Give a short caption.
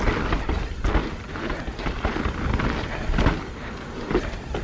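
Downhill mountain bike descending a rough dirt and rock trail: tyres crunching over the ground, with frequent sharp knocks and rattles as the bike hits bumps, over a steady low rumble of wind on the microphone.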